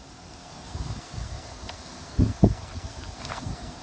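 Wind buffeting the microphone: an uneven low rumble with two stronger gusts about two and a half seconds in.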